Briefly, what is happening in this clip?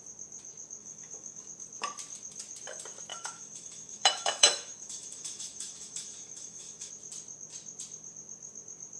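Steady high-pitched cricket chirring, pulsing evenly.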